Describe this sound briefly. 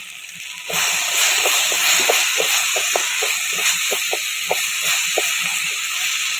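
Chopped onions and tomato with turmeric and ginger-garlic paste sizzling in hot oil while being sautéed, with repeated scrapes and taps of a wooden spatula stirring them.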